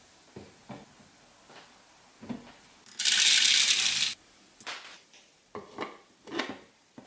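Dry kibble poured from a bowl into a 3D-printed plastic hopper, a dense rattling rush lasting about a second. Before and after it come separate clicks and knocks of printed plastic parts being handled and fitted together, and a steady low hum begins near the end.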